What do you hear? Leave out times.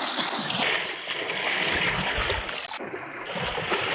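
Water splashing and sloshing as a person wades quickly through shallow river water, legs churning the surface.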